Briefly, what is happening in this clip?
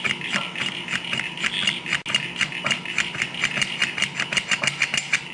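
Clutch fork clicking and rattling against a Nissan S13 throwout bearing carrier as it is worked back and forth by hand.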